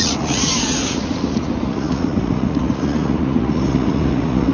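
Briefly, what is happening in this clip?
A carbon fishing pole being fed out.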